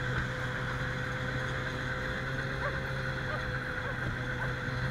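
Snowmobile engine running at a steady speed as it tows a sled through snow, a constant hum with a steady higher tone over a hiss.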